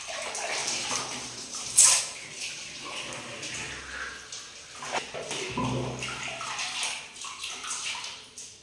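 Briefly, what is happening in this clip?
Bath water splashing and sloshing in irregular bursts as it is played in, with two sharper, louder splashes.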